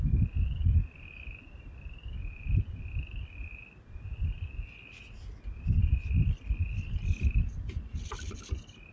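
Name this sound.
frog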